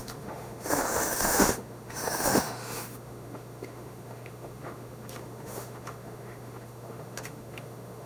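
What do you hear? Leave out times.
Mukbang eating sounds.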